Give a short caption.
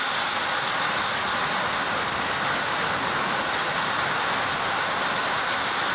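Heavy thunderstorm downpour pouring onto a swimming pond and garden: a loud, steady hiss of rain.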